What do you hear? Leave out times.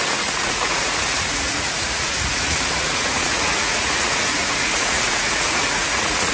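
Heavy typhoon rain pouring steadily.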